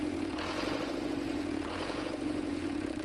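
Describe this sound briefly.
Massey Ferguson 35 tractor's diesel engine idling steadily after a cold start.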